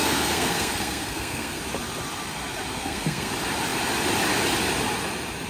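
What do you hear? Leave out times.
Sea surf washing onto a sandy beach, a steady rushing noise with wind rumbling on the microphone.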